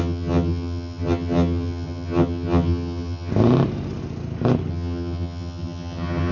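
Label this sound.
truck engine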